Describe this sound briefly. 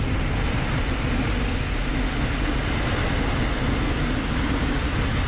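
Wind rumbling steadily on a GoPro's microphone as it rides on a moving bicycle's handlebar.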